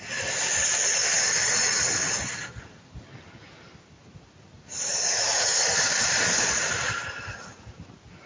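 A woman making the qigong healing sound for the lungs: a long hissing 'sss' breathed out slowly, like a balloon losing air. She makes it twice, each lasting about two and a half seconds, with a pause of about two seconds between.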